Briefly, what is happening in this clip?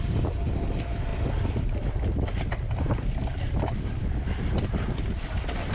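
Wind rushing over the microphone of a camera carried on a mountain bike racing along a forest trail, with a constant rumble and the bike's rattles and knocks over rough ground.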